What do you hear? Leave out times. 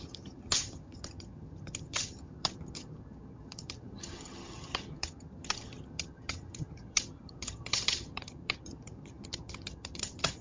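Fire burning a painting and its frame, crackling with irregular sharp pops over a steady low rush of flame.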